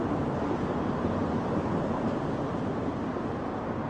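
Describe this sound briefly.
Road traffic passing on a city street.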